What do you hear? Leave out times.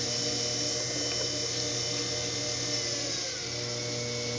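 Electric potter's wheel motor running with a steady hum and whine.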